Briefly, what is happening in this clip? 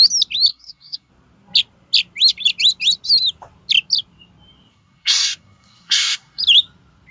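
Oriental magpie-robin (kacer) singing: a fast, varied string of chirps and whistles broken by short pauses, with a few loud harsh notes.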